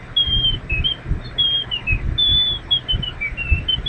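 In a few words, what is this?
whistling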